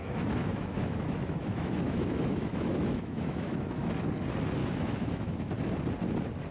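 Strong gusty wind buffeting the microphone, a loud low rumbling rush that swells and eases.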